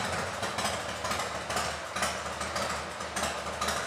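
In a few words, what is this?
motorcycle engine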